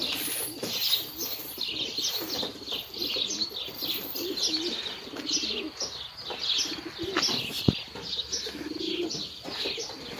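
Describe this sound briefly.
Many small birds chirping busily.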